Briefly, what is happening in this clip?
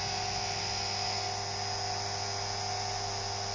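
CNC milling machine spindle spinning up to a steady high whine while the cutter machines a flat spot dry into a metal engine-case part tilted on the fifth-axis trunnion.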